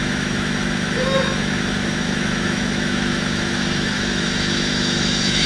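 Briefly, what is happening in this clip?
Air-resistance rowing machines' fan flywheels whirring steadily as two rowers pull continuous strokes.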